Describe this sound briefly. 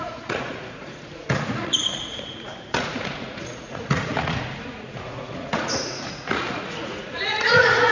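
A ball being hit and bouncing on a sports-hall floor again and again, each knock echoing in the large hall, amid players' voices.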